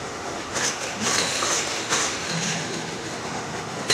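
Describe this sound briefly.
Baby toys clinking and jingling as they are handled, a run of small irregular clicks and rattles.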